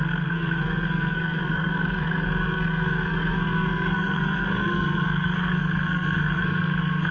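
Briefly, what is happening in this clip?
Motorcycle engine running steadily at cruising speed, a constant drone mixed with wind noise.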